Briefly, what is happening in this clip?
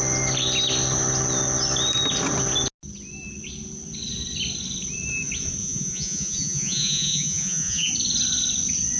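Dawn river-bank ambience.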